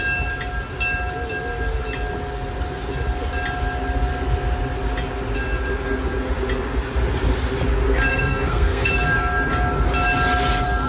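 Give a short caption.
A 1907 Baldwin steam locomotive and its cars passing close by at track level, with a steady low rumble of wheels and running gear and a hiss of steam. A bell rings repeatedly in stretches over it.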